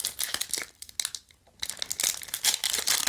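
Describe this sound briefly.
Foil wrapper of a Yu-Gi-Oh! booster pack crinkling as it is handled, torn open along its sealed top and the cards slid out.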